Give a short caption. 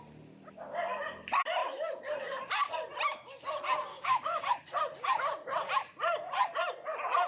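Small dog yapping.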